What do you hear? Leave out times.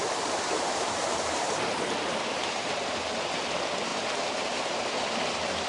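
Small waterfall falling over rocks into a pool, a steady, even rush of water.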